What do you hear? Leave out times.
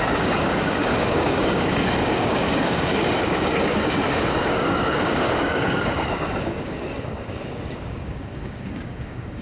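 Amtrak P42DC diesel locomotive's air horn sounding a string of short blasts, the last ones longer, as a horn show.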